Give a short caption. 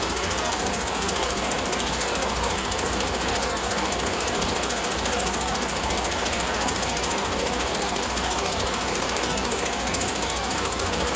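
Detroit DD15 inline-six diesel engine running steadily, a fast, even clatter that holds at one speed.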